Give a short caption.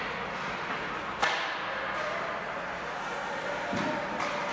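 Ice hockey game noise in an arena: a steady wash of skating and rink noise.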